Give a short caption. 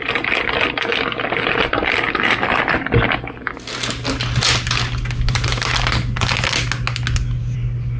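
Crinkling and rustling, as of something being handled, with many light clicks and taps.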